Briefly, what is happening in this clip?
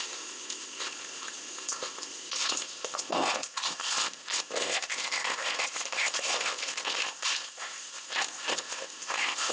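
Maremma sheepdog puppy eating: a busy run of irregular clicks and metallic clinks.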